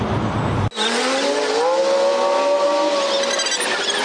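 Traffic noise cuts off abruptly about a second in. A passing vehicle's engine then accelerates, its pitch rising and then holding steady for a couple of seconds.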